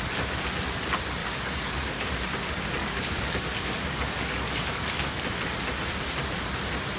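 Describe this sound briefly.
Steady rain falling: an even hiss with scattered sharp ticks of single drops.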